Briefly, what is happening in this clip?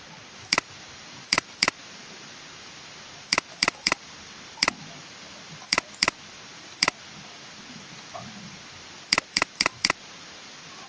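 Computer mouse button clicking: about nineteen sharp clicks, some single and some in quick runs of two to four, over a faint steady hiss.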